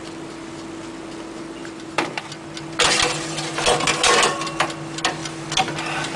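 Metal baking tray being pushed into a countertop toaster oven with metal tongs: a string of sharp metallic clacks and scrapes of tray and tongs against the oven rack, starting about two seconds in, over a faint steady hum.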